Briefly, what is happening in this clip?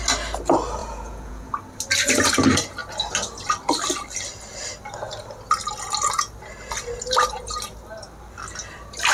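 Thick toor dal simmering in a steel kadhai, bubbles popping and spluttering at irregular moments.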